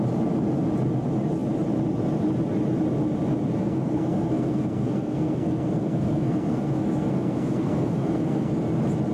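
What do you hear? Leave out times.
Steady cabin noise of a Boeing 757-200's twin jet engines and the airflow during the climb after takeoff, heard from a window seat by the wing, with a steady hum under the roar.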